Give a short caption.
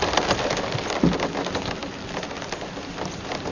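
Rain pattering on a hunting box blind: a steady hiss full of small drop taps.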